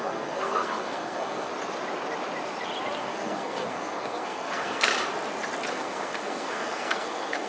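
Steady outdoor background noise with faint scattered ticks, broken by a single sharp click about five seconds in.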